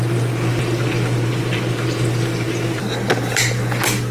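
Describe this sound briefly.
A steady low hum runs throughout.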